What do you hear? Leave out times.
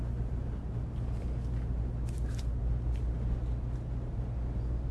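Steady low hum and rumble with a faint hiss: background room noise, unbroken.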